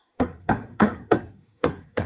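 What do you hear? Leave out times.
Sharp knocks on a wooden cabinet panel, driving it into the glued grooves of the cabinet frame.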